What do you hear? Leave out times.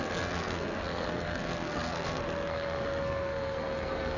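Electric motor and propeller of an E-flite Apprentice S trainer RC plane, heard from its onboard camera: a steady whine in flight with rushing air.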